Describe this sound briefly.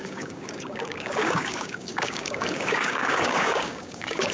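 Oars splashing and dipping in the water as an inflatable rubber rowboat is rowed, in irregular strokes.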